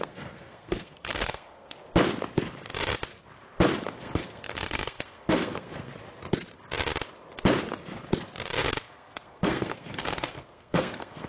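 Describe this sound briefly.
A 200-gram, 16-shot consumer firework cake firing throughout.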